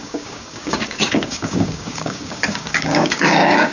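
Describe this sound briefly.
Australian Terrier puppies play-fighting.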